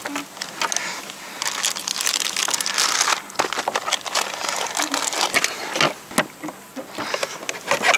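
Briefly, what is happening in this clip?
Crinkly rustling and scattered sharp clicks of hands handling fishing line and a metal jig on a plastic kayak deck.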